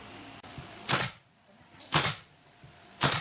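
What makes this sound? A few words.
nail gun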